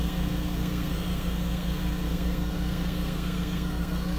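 Fishing boat's engine running steadily with an even, rapid low throb.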